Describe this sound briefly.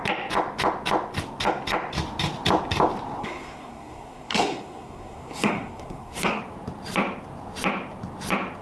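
Kitchen work sounds. First a wooden spoon knocks and scrapes against a glass food-storage container and a ceramic bowl.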